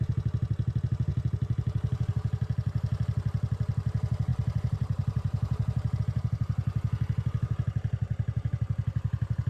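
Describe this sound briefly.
TVS Ntorq 125 scooter's single-cylinder four-stroke engine idling steadily, heard at the exhaust as a rapid, even beat.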